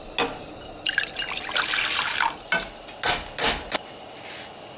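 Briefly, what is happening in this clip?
Kitchen tap running briefly, with several sharp knocks of pots or dishes being handled.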